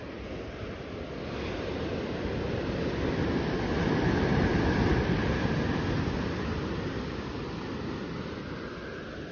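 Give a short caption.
Ocean surf washing up onto a sandy beach.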